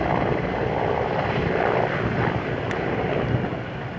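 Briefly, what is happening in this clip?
Military helicopters flying past.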